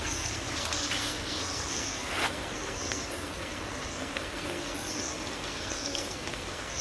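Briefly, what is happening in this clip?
Outdoor forest ambience.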